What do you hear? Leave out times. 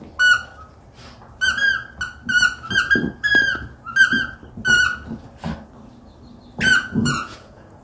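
Squeaker inside a plush elephant dog toy squeaking over and over in quick bursts of short, high squeaks as a Bichon Frise chews it.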